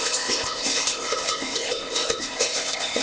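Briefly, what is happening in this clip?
Several large cowbells, worn at the belts of fur-costumed Klausen, clanging continuously as the wearers stride and jump. Many bells ring over each other at different pitches, with frequent sharp strokes.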